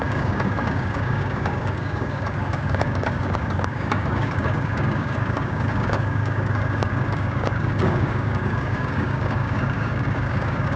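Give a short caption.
Motor vehicle's engine and road noise heard from on board while riding.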